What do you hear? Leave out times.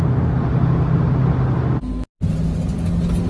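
Ride noise inside a moving transit bus: a steady engine hum and low road rumble.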